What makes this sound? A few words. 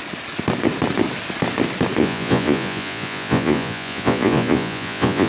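fireworks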